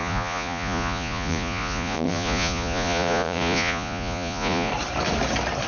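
A single thump on a wooden table about one and a half seconds in, then soft paper rustling as a sheet is spread out and smoothed, over a low steady hum.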